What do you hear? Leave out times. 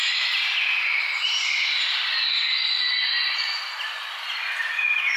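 Birdsong.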